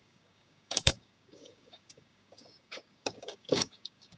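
Sparse computer mouse and keyboard clicks, with a sharp double click about a second in and a run of lighter clicks in the last couple of seconds.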